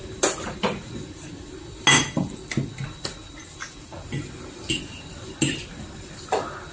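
Metal forks clinking and scraping against ceramic plates as noodles are eaten, in scattered irregular clicks, the sharpest about one and a half seconds in.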